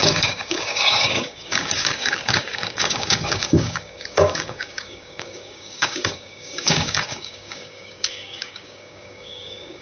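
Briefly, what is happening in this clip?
Slate pencils being bitten and chewed.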